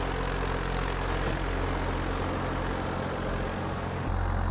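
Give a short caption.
Massey Ferguson 7250 tractor's three-cylinder diesel engine running steadily under load while it pulls a rotavator through dry soil.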